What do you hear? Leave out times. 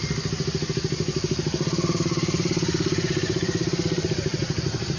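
Steady low drone of an engine running.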